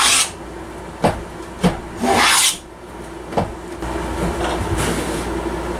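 Combination plane cutting a groove in an ash board: two strokes of the blade through the wood, about two seconds apart. A few light clicks fall between and after them.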